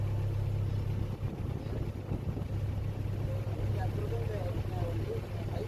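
Shikara boat's engine running steadily with a low, even hum as the boat moves along the water.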